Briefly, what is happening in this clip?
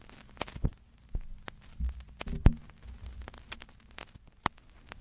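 Vinyl record surface noise as the turntable stylus rides the lead-in groove: irregular crackles and pops over a low hum and faint hiss.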